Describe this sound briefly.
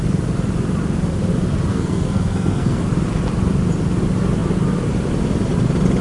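Motorcycle engine running at low speed in slow, crowded traffic, a steady low hum, with other motorbikes and cars around.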